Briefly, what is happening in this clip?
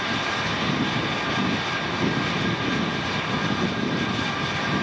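Jet engine of an F-8 Crusader running steadily on the catapult: a constant high whine over a rushing noise, with no change in power.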